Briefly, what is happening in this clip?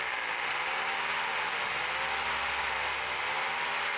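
An old German-made handheld electric power tool switched on.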